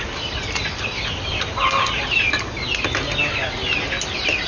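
Chickens calling again and again in short falling chirps, with a louder cluck about two seconds in and a few sharp clicks mixed in.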